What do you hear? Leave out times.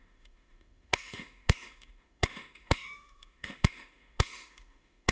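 Cowboy action match shooting.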